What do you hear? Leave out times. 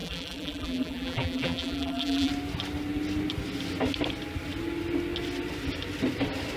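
Keikyu 1500-series electric commuter train running, heard from the cab: the traction motors whine, rising slowly in pitch as the train picks up speed, over a steady running rumble.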